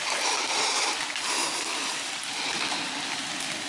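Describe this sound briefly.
Rain pattering on leaves and wet ground, a steady hiss with many small drop ticks.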